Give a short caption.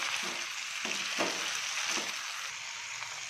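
Chopped tomatoes and onions sizzling in hot oil in a steel pan while a slotted steel spoon stirs them, scraping against the pan several times with one sharp click. The sizzle slowly fades.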